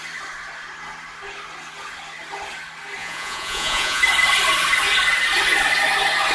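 Diesel engine of a fire pump set running with a steady rushing noise that grows clearly louder about three and a half seconds in.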